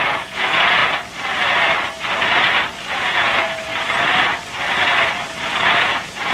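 Handsaw cutting wood in steady back-and-forth strokes, a little more than one a second, each stroke a rasping scrape with a faint ringing of the blade.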